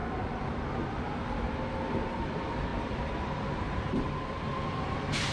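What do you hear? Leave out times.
Newag Impuls 2 (EN78) electric multiple unit pulling away and accelerating. Its traction motors whine in several tones that rise steadily in pitch as it gathers speed, over a wheel-on-rail rumble that grows louder.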